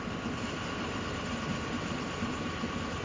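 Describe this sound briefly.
Ferry boat's engine running steadily while the boat is underway, a loud, even drone with no change in speed.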